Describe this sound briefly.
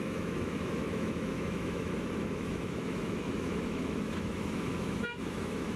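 Komatsu PC210 excavator's diesel engine running steadily at close range, a constant low drone with a humming tone.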